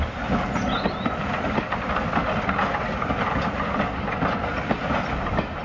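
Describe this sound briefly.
Steam-hauled passenger train running past and drawing away: the coaches' wheels clatter over the rail joints, and the sound slowly fades.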